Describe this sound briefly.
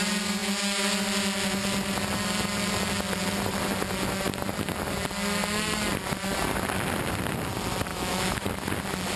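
DJI Flame Wheel F550 hexacopter's six brushless motors and propellers humming steadily, heard close up from its onboard camera, over a rush of wind noise.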